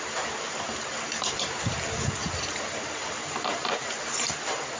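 Eating sounds at a table: two pairs of sharp clicks, about one and a half seconds in and again near four seconds in, with a low muffled stretch between them, over a steady background hum.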